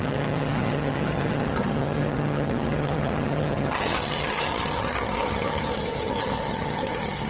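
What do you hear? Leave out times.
Tractor-driven Woodland Mills WC68 PTO wood chipper running and chewing branches into chips, a coarse shredding noise over the tractor engine.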